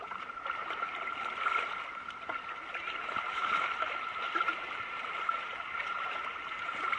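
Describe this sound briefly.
Sea water sloshing and lapping against a camera held at the waterline, rising and falling irregularly, with a steady high whine underneath.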